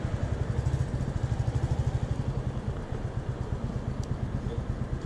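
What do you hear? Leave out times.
Motorcycle engine running under way, a fast, even pulsing note with road and wind noise over it.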